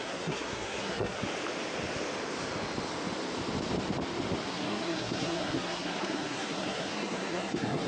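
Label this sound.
vehicle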